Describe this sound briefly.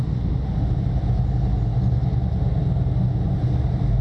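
Cruiser motorcycle's V-twin engine running steadily under way, a loud deep rumble with no big revs.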